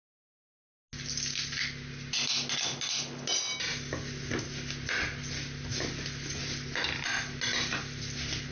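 Metal spoon stirring a dry spice, sesame and pepper-paste mixture in a glass bowl, scraping and clinking against the glass. It starts about a second in, with many sharp clicks.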